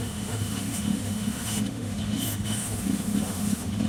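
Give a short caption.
Pressure washer spraying the roof and hood of an old pickup truck: a steady hiss of water jet and spray over a steady low hum.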